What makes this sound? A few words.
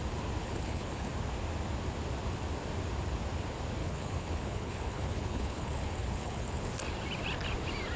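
ambient noise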